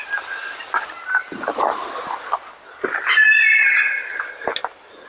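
An animal's drawn-out, wavering call, the loudest thing here, about midway and lasting over a second, with a fainter similar call earlier and a few sharp clicks and rustles in between.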